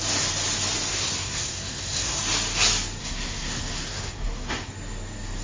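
Plastic cling film crinkling and rustling as it is peeled off a frozen ice-cream block and bunched up by hand, with a louder crackle about two and a half seconds in.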